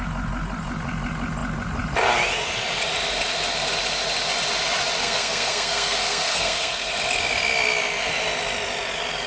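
Corded electric chop saw starting suddenly about two seconds in, running at full speed with a steady whine for about five seconds, then winding down with a falling pitch. A diesel truck engine idles underneath.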